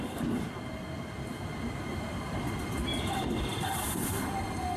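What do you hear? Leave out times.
JR West 287 series electric limited express train pulling in and braking to a stop.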